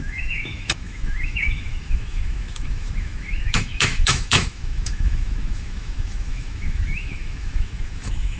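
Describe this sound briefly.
Sharp strikes of a tool on bamboo, some single and some in quick runs of four or five, with small birds chirping between them.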